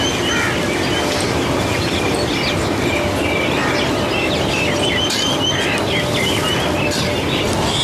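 Many short bird calls over steady outdoor background noise, with a few sharp scraping strikes of a hoe blade into loose red soil in the second half, the loudest near the end.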